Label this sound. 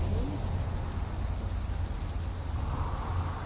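cricket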